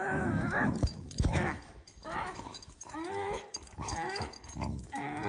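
A dog growling and whining while being play-fought, its calls rising and falling in pitch. Two sharp knocks about a second in, the second the loudest sound.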